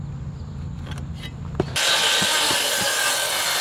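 A Big Foot beam saw, a large circular saw, starts about two seconds in and cuts steadily through a pressure-treated 6x6 post, loud and even. Before it, only faint handling clicks.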